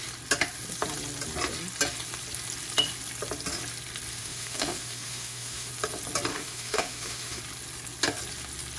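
Pork, garlic and red onion sizzling in oil in a stainless steel frying pan, with a metal spoon repeatedly scraping and clinking against the pan as the sauté is stirred.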